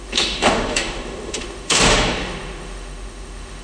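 Elevator door of an old Graham Brothers lift: a few light clicks, then a loud slam about two seconds in that rings and dies away over about a second.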